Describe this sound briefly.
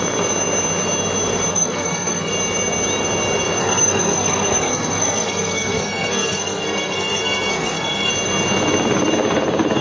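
Helicopter in flight with a load on a long line: a steady turbine whine made of several fixed high tones over continuous rotor and engine noise.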